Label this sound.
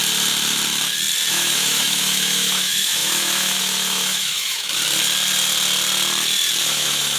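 jigsaw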